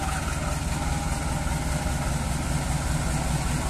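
Diesel-electric locomotive engine running with a steady low rumble as it slowly hauls a passenger train along the track.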